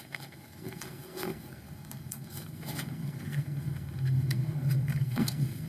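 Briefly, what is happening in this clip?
A printed paper card handled by hand: rustling and crinkling paper with scattered sharp taps and clicks.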